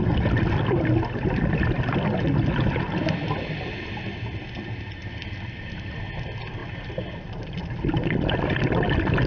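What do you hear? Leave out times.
Scuba regulator breathing underwater.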